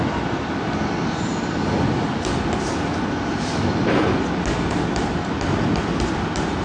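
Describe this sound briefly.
Chalk tapping and scratching on a chalkboard as digits are written.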